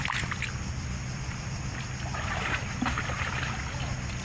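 A few soft clicks and small splashes, mostly in the first half-second, as a hooked rod is worked into flooded mangrove mud to draw out a catfish, over a steady low hum.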